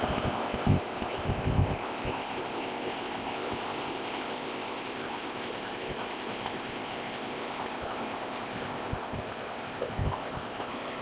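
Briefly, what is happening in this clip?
Shallow mountain stream running over rocks, a steady rush of water spilling between stones.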